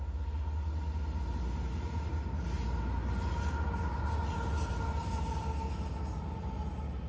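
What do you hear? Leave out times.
A passenger train of stainless-steel cars rolling past at close range.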